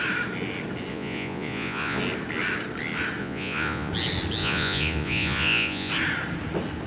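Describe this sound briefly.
Birds calling around a harbour: repeated harsh, caw-like calls throughout.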